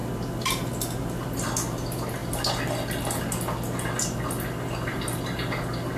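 Liquid dripping and trickling from a can of salmon being drained into a kitchen sink, with a few light clicks.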